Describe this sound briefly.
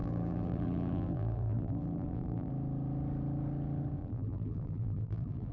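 Motorcycle engine under way, its pitch climbing as it accelerates.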